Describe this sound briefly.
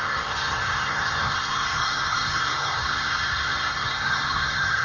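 Miniature handheld electric leaf blower running steadily: a small motor's high whine over a rush of air.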